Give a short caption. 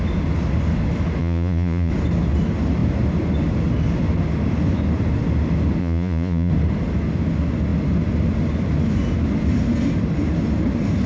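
Passenger train running at speed, heard from inside the carriage: a steady low rumble of wheels on the rails under a constant hiss.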